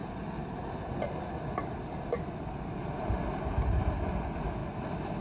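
Steady hiss of a portable gas burner under an enamel cooking pot, with a few sharp clinks of a wooden spoon and the enamel lid against the pot, the loudest about two seconds in, then a dull knock and rustle as the lid is set on.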